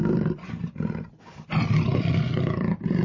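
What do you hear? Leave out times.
A big cat roaring and growling in a run of repeated, throaty low calls.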